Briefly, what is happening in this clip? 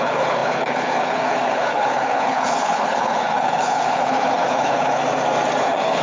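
Scale radio-controlled truck with a sound module playing a diesel engine running steadily.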